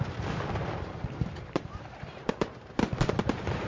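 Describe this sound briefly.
Aerial fireworks bursting in a dense, very loud barrage of booms and crackles that swells in waves.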